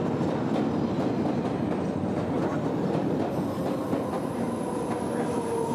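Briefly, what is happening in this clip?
MBTA Red Line subway cars rolling slowly round a curve into the station close by, with a steady rumble of steel wheels on rail.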